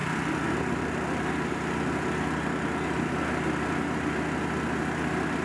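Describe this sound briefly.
Excavator's diesel engine running steadily at one constant speed while it lifts a heavy section of pipe on a chain.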